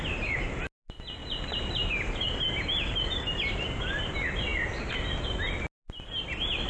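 A songbird singing: quick runs of high chirps and short downslurred whistles over a steady hiss. The sound cuts out completely for a moment twice, about half a second in and about five and a half seconds in.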